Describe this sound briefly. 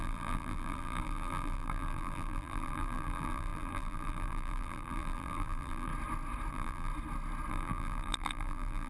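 Steady rush of wind buffeting a bike-mounted GoPro's microphone as a road bike coasts fast downhill, with a few short sharp clicks.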